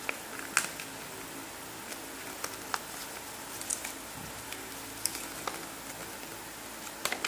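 Thin paper leaflet being unfolded and opened out by hand: scattered crinkles and crisp snaps of the paper, the sharpest about half a second in and a quick cluster near the end, over a steady low background hum.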